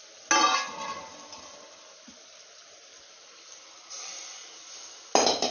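Metal cookware clanking twice, once about half a second in and again near the end, each with a short metallic ring that dies away. A soft hiss comes in between them.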